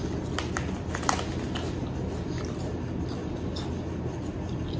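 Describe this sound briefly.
Crunching and chewing thick-cut potato chips.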